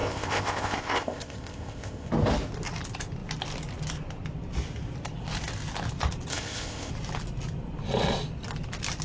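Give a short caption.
Baseball trading cards and foil packs being handled on a table: irregular taps, clicks and papery rustles.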